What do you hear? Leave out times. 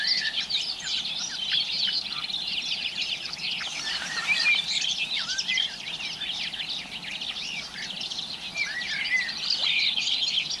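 Many songbirds singing at once: a dense, unbroken chorus of overlapping chirps and trills.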